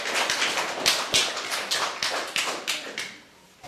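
Scattered hand clapping from a few people: uneven sharp claps, several a second, that die away about three seconds in.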